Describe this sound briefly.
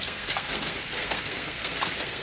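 Heavy rain falling steadily on a flooded street, an even hiss dotted with small drop ticks, with a bird calling in the background.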